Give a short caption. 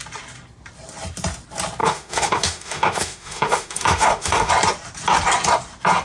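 Kitchen knife sawing through the belly of a whole salmon on a cutting board.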